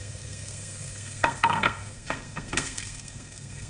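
Food sizzling in a frying pan while being stirred, with a utensil scraping and knocking against the pan a few times about halfway through.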